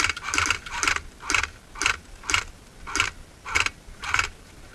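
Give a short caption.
Airsoft guns firing across the field.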